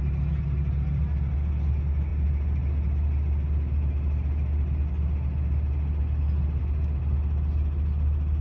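Steady, loud low engine drone and road noise heard from inside a moving vehicle's cabin.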